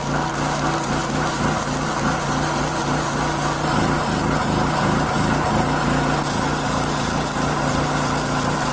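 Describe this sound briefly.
Wire-feed welder running continuous beads on a steel square-tube frame: a steady crackling buzz with a low hum under it.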